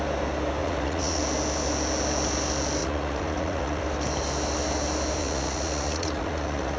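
Two bouts of a high, steady insect trill, each about two seconds long, over a steady low background hum.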